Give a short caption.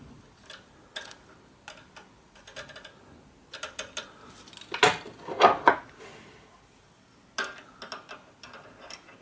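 Steel spanners clicking and clinking on the rocker arm pivot nut and lock nut of a Honda GX engine as the valve clearance is reset. Irregular light metallic ticks.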